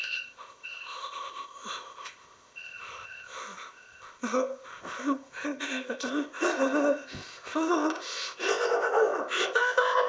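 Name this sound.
alarm clock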